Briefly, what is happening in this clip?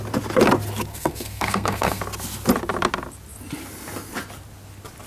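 Plastic engine cover being pulled off a Mercedes S500's V8.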